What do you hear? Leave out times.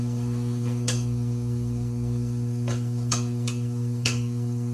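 A lamp's three-way rotary socket switch being turned, giving about eight sharp clicks at uneven intervals without the bulb lighting; the owner says the switch is broken and has to be played with.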